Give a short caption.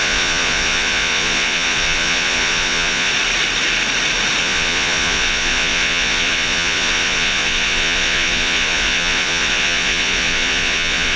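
Altus motorglider in flight: a steady, loud rush of air over a wing-mounted camera, with a few steady high tones running through it and no change in pitch or level.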